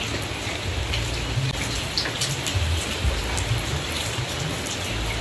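Steady rain falling on foliage, with scattered sharp ticks of single drops over an uneven low rumble.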